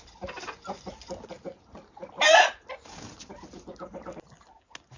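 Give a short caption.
Roosters and hens clucking.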